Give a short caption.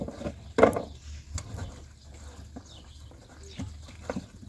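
Plastic water jerrycans being handled, knocking and clattering irregularly.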